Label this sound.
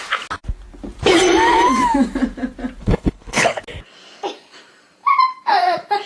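laughter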